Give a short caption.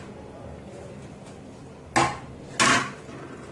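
Diced raw mango pieces being pushed by hand from a plastic plate into a stainless steel bowl.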